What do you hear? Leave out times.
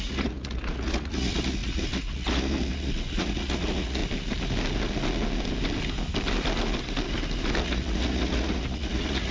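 Wind rushing over the microphone of a camera on a mountain bike riding a trail, with the rumble of the tyres and frequent small rattles and knocks from the bike over rough ground.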